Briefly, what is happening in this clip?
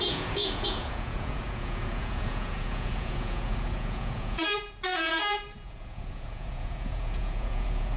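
Scania K360iB coach engine pulling up a short incline at low speed.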